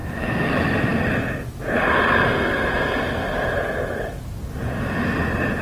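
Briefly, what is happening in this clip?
Ujjayi breathing.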